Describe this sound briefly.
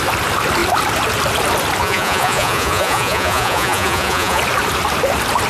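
Running water, like a small stream trickling, with many small scattered ticks in it.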